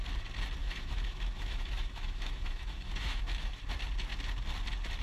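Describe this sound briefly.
Wind rushing over the camera microphone as a motorcycle cruises at steady road speed, with the engine's drone underneath.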